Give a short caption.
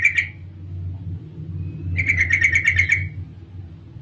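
Yellow-vented bulbul (trucukan) calling, offered by the uploader as a female's call.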